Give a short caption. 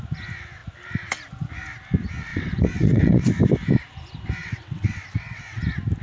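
Birds calling over and over in runs of short, wavering notes, with irregular low rumbles underneath.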